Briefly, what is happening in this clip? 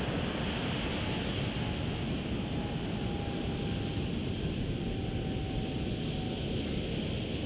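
Ocean surf breaking and washing up the beach in slow swells, under steady wind buffeting the microphone.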